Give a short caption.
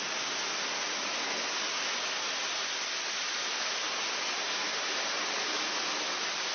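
Water spraying steadily onto a carpet being washed.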